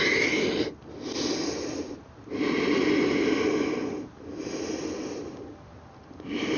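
A woman breathing deeply in and out, five long breaths with a pause near the end, as she catches her breath after exertion.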